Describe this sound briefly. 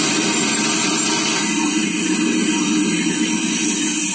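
Hot oil sizzling steadily in a large wok as pieces of tofu are deep-fried.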